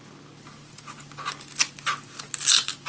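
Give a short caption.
A small piece of duct tape being picked at and peeled up off a cutting mat by hand: faint scratchy crackles and clicks.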